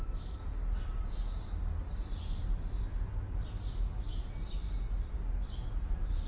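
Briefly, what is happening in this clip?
A click.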